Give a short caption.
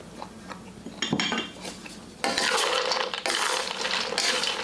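Liquid being poured and stirred in kitchenware, with dense clinks of utensils against dishes.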